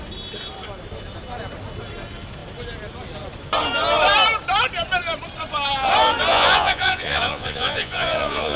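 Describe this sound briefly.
Street background of crowd murmur and traffic.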